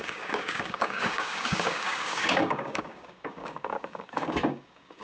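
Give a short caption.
Cardboard box being handled and slid about on a table.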